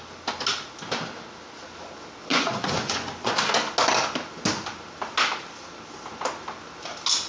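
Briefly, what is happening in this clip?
Kitchen clatter of dishes and utensils being handled at the counter: irregular knocks and clinks, one of them ringing briefly.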